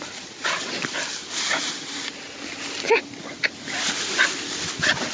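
Schnauzer giving a short, high bark about three seconds in, then a second, briefer one half a second later, with soft rustling in between.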